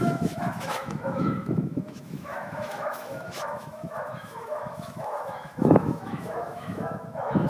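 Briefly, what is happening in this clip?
Dogs barking over and over, short overlapping barks throughout.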